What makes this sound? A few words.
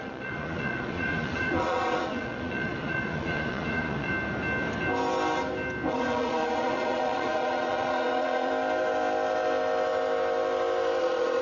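train horn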